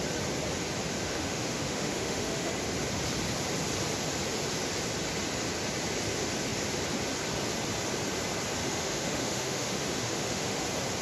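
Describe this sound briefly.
Muddy floodwater torrent rushing over rocks and stones: a loud, steady rush of water.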